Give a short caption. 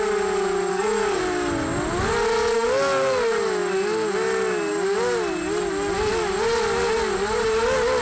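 EMAX NightHawk 250 quadcopter's brushless motors and propellers whining at a nearly steady pitch while GPS return-to-home flies the quad.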